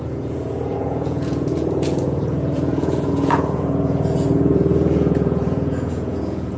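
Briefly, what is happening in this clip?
Sesame seeds crackling as a zucchini-roll slice is pressed and turned in them.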